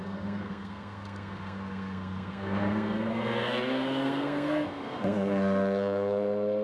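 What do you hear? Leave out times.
Lexus IS300's non-turbo 2JZ straight-six, fitted with a long-tube header and a small muffler, accelerating hard past.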